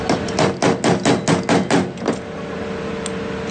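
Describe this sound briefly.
Ball bearing being driven onto an electric motor rotor's shaft with a metal pipe over the shaft.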